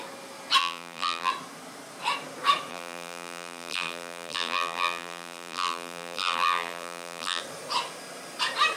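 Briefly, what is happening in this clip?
French Bulldog puppy barking in rapid clusters of short, high-pitched barks.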